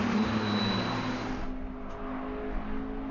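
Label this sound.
race car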